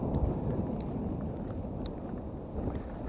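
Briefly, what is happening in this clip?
Thunder from a nearby lightning strike: a long, low rolling rumble that slowly dies away.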